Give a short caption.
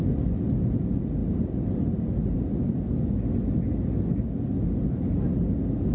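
Steady low rumble of an Airbus A319-112's CFM56 jet engines and rushing airflow, heard inside the cabin as the airliner climbs through cloud.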